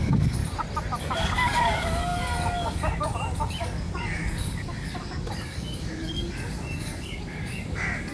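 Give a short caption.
Farmyard poultry: chickens clucking and calling in short, warbling calls.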